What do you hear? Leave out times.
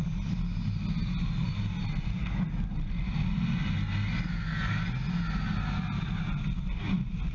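Inside the cab of a racing truck: a steady low engine drone and cab rattle as the truck spins off at the last corner.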